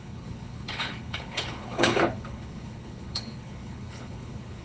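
Metal clunks and scrapes from handling a wood lathe's tool rest: several knocks in the first couple of seconds, the loudest about two seconds in, then a lighter knock with a short metallic ping. A steady low hum runs underneath.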